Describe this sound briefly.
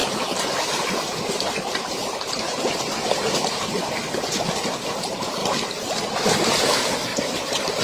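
Water splashing and slurping as a dense shoal of carp churns and feeds at the surface.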